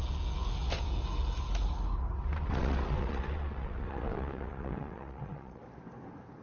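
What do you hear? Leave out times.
Thunder.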